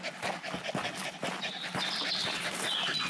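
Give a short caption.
A dog panting close by, with footsteps crunching on a path.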